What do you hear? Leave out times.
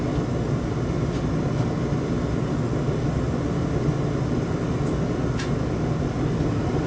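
Induced-draft 80% AFUE gas furnace running with its burners lit and the circulating blower on.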